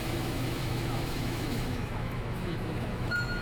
Changhua City, Taiwan - walk in the Street
walking in the Street, Convenience store, Checkout, Traffic Noise, Zoom H4n+ Soundman OKM II